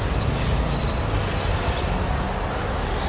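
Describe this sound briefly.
A dog barking.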